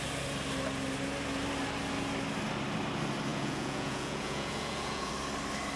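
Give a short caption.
Hako Jonas 1500 ride-on floor sweeper running steadily as it drives and sweeps up a steep ramp.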